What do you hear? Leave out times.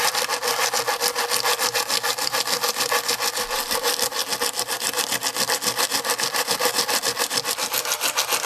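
A brush scrubbing rust off a small pocket knife in a foamy bath, with fast rasping strokes.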